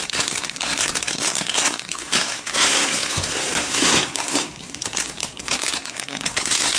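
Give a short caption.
Clear plastic packaging bags crinkling and rustling as they are handled and pulled open, in bursts with a few short pauses.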